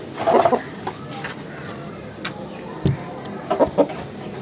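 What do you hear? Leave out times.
Aseel chickens clucking.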